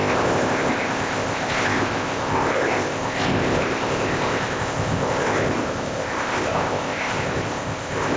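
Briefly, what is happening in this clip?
Mountain bike tyres rolling over an indoor dirt trail, heard as a steady rushing noise that swells and eases with the riding.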